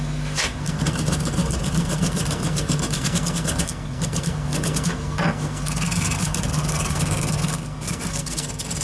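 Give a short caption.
Toothbrush scrubbing small metal engine parts with scouring cleanser at a stainless-steel sink: a rasping bristle scrub broken by sharp clicks as the parts knock and shift, over a steady low hum.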